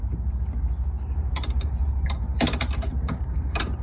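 Scattered sharp metallic clicks and clinks of hand tools working on the fittings of a motorcycle air-ride compressor, several close together in the second half, over a steady low hum.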